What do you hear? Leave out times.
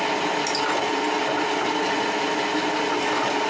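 Pillar drill running, boring an aluminium block with an 11 mm bit: a steady motor hum with a few scattered ticks.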